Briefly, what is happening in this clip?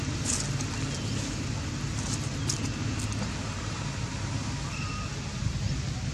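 Outdoor ambience: a steady low hum with faint, short bird-like chirps now and then.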